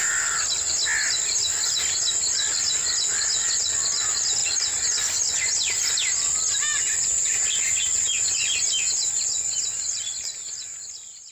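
Countryside dawn chorus: many birds chirping and calling over a steady high-pitched insect drone. It fades out near the end.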